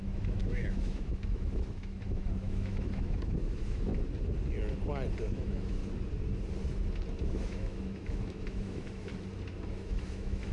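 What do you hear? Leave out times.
Boat engine running steadily.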